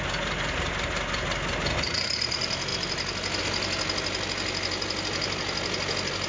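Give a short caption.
Hino Dutro 130 HD truck's diesel engine running steadily, heard close up from under the truck.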